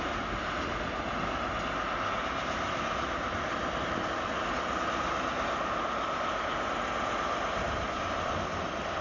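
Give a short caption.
First Great Western InterCity 125 high-speed train, a Class 43 diesel power car with Mark 3 coaches, rolling slowly along the platform with a steady rumble.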